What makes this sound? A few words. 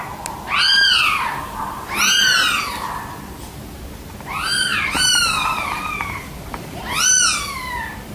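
kitten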